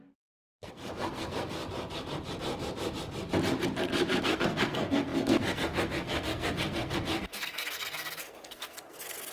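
Wood rasp being worked by hand over a wooden spoon blank, scraping in quick, even back-and-forth strokes. The strokes turn lighter and higher-pitched over the last two seconds.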